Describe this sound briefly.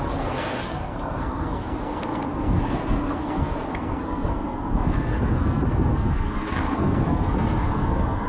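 Wind buffeting the microphone, a heavy gusting rumble, over small waves washing on a sandy shore.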